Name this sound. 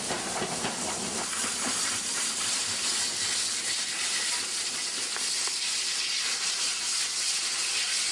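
steam locomotive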